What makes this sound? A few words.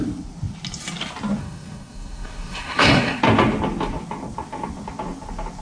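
impact wrench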